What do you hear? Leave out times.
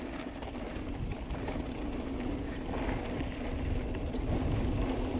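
Mountain bike ridden over a rough dirt trail: a continuous rumble of the tyres and rattling of the bike.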